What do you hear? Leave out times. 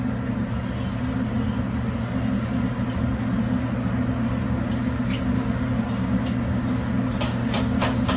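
Aloo pies deep-frying in a large pan of oil on a commercial gas range, over a steady low mechanical hum.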